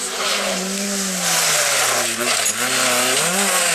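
A rally car's engine approaching at speed, its revs sinking over a couple of seconds and then climbing sharply again near the end as it gets louder.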